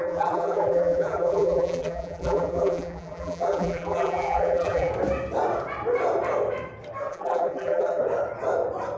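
Dogs barking and yipping over and over, calls of about half a second to a second each running into one another with hardly a break.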